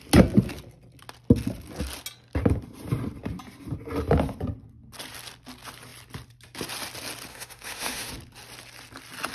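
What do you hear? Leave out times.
Plastic bubble wrap crinkling and crackling as it is handled and pulled away from a cast iron sign in a cardboard box.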